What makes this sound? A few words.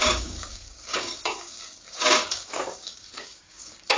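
stirring spatula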